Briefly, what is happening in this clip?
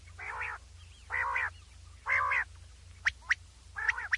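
Common quail calling again and again: quick runs of short, sharp, high notes mixed with broader, lower, hoarser notes, over a faint steady low hum.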